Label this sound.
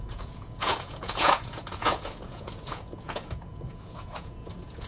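card pack wrapper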